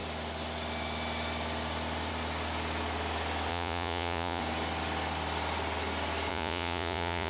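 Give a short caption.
TimberKing 2000 band sawmill running at high throttle, a steady engine drone under a bright hiss as the saw head travels along an eastern red cedar log.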